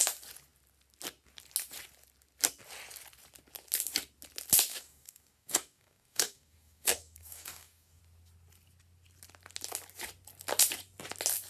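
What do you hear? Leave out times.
Hands squeezing, pressing into and stretching a pink glossy slime, giving an irregular run of sharp sticky pops and crackles, some of them loud.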